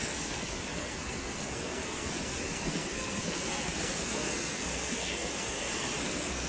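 Heavy surf: high waves breaking and washing over the rocks and stone blocks at the water's edge, a steady rushing noise.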